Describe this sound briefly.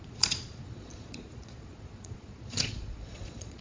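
Hands pressing and squeezing clear slime full of small gel beads.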